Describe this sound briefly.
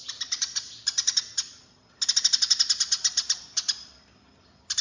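Eurasian tree sparrow singing its fast rolling 'fighting' chatter.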